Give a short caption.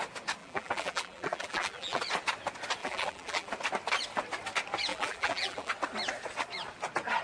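Trainers slapping and scuffing on a concrete road in a stream of quick, irregular clicks as several people do squatting frog jumps.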